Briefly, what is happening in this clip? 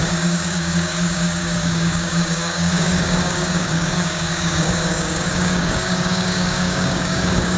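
LaTrax Alias hobby quadcopter's electric motors and propellers buzzing steadily in flight, heard close up from a camera strapped to the frame. The buzz sits over a dense rushing hiss, and its pitch shifts slightly now and then as the throttle changes.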